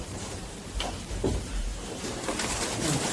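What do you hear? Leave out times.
Chalk writing on a blackboard: faint, scattered scratches and taps of the chalk as words are written.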